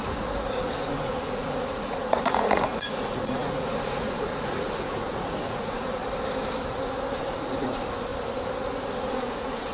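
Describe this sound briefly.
Honeybees buzzing around an opened wooden hive, a steady faint hum. A few sharp clicks and knocks of the wooden hive parts being handled break through it.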